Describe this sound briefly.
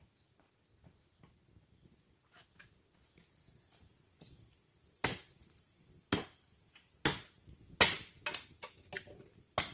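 Wood crackling in a campfire.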